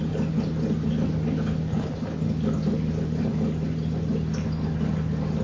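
Water trickling and dripping steadily in a sump-filtered aquarium's filtration, over a steady low hum.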